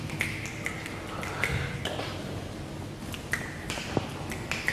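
Footsteps on a wooden floor: light, irregular clicks of shoe heels, each with a short ringing echo, over a faint steady hum of room tone.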